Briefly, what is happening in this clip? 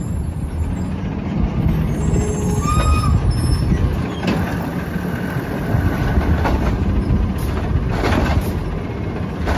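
Peterbilt 320 automated side-loader garbage truck's engine running as it approaches and pulls up to the curb, with short brake squeals and sharp air-brake hisses.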